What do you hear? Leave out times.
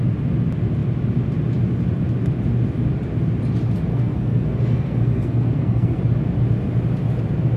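Shinkansen train heard from inside the carriage as it pulls away and accelerates.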